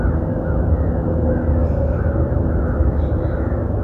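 A flock of crows cawing, many calls overlapping continuously, over a steady low rumble.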